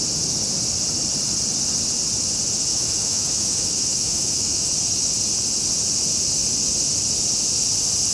Soundscapes > Nature
Cicadas in Nakameguro, Tokyo
I recorded really loud cicadas around the Meguro River from the window of my office in Nakameguro. You can also hear distant traffic.
cicadas, field-recording, insect, japan, summer, tokyo